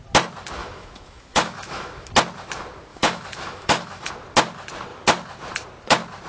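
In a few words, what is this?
pistol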